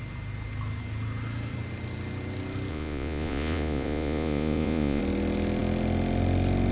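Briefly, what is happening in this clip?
Nemesis Audio NA-8T subwoofer playing a slow sine sweep in free air on clean, low power. Its low tone rises steadily in pitch from about 20 Hz and grows louder throughout, with faint overtones climbing with it. The driver is very quiet, with very little mechanical noise from the cone, spider and surround.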